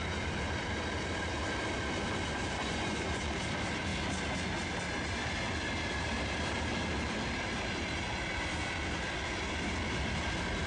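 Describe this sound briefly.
Freight train rolling past, its wheels rumbling steadily with a clickety-clack over the rail joints and a faint steady ringing from the wheels.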